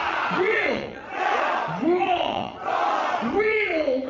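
Packed concert crowd yelling together, a loud rising-and-falling shout repeated about every second and a half.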